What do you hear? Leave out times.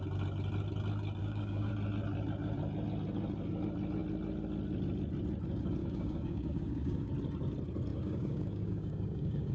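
2003 Mustang SVT Cobra's supercharged 4.6-litre V8 idling with the rough note of an exhaust leak: the downpipe, held by only one stud at the stock manifold, has been knocked out of place by bottoming out.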